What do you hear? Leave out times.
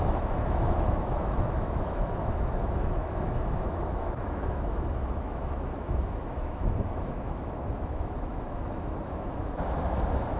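A car driving on studless winter tyres over packed snow and ice, heard from inside the car: a steady low rumble of tyres and engine.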